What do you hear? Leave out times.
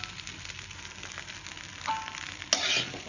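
Fried rice sizzling in a metal wok while a metal spatula stirs and tosses it.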